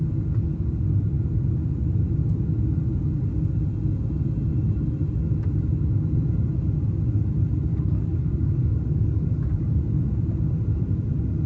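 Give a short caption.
Steady low rumble of a Boeing 747-8 heard inside the cabin, unchanging throughout.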